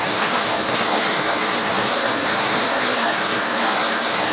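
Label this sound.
rushing water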